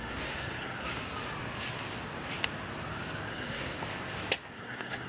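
Outdoor yard ambience with scattered steps and clicks on the paved path, the sharpest about four seconds in, over a faint high tone that slowly rises and falls twice.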